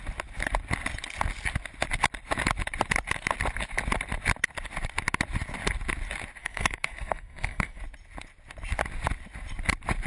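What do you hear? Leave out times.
Close, rapid crunching of snow with rubbing and knocking on the camera, as from a GoPro moving with a dog running through snow.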